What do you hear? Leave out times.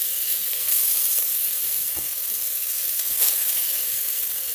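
Seasoned goat meat sizzling and frying in hot vegetable oil in a stainless steel pressure cooker pot while a wooden spoon stirs it. A steady sizzle runs throughout, broken by a few sharp knocks against the pot.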